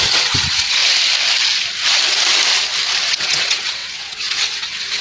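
Rustling of leafy branches being handled and pushed aside, with a couple of dull thumps near the start and a few sharp clicks about three seconds in.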